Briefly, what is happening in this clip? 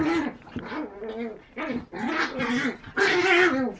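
Eight-week-old puppies play-fighting, making a run of growls and yips with wavering pitch.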